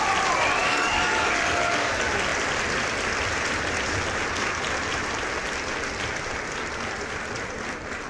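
Applause, with a brief gliding cheer at the start, fading down gradually toward the end.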